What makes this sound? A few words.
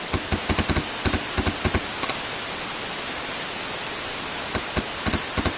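paintball marker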